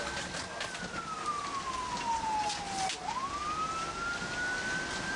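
Fire engine's siren in a slow wail, heard from inside the cab. Its pitch falls slowly for about two seconds, then sweeps quickly back up. Underneath are the truck's engine and road noise, with a few rattles.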